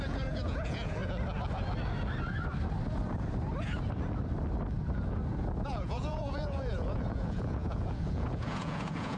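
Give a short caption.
Steel roller coaster on-ride: the train rumbling loudly along the track with wind rushing over the microphone.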